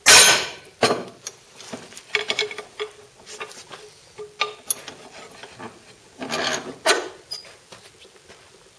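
A hammer blow on a steel steering tie rod held in a vise, loud and ringing briefly, shortly after the start. Smaller metallic clinks and scraping of the part and tools being handled follow, with a louder clatter about two-thirds of the way through.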